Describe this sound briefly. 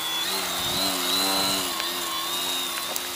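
Model aerobatic plane's motor and propeller buzzing in flight.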